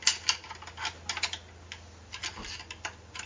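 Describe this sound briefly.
Screwdriver and small hand tool clicking and tapping against metal parts inside a Harley-Davidson Sportster engine crankcase: a series of irregular sharp clicks over a steady low hum.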